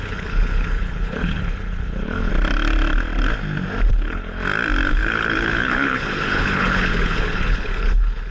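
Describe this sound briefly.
Motocross dirt bike engine revving hard.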